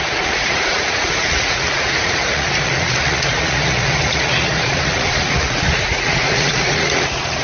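Shallow stream running over stones, a steady rushing hiss. A low steady hum sits underneath, and there are a few faint clicks.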